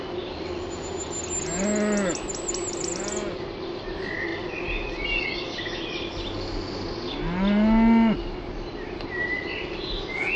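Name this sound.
cow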